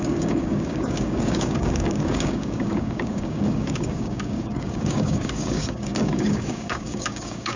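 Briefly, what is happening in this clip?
Car driving slowly on a patched asphalt road, heard from inside the cabin.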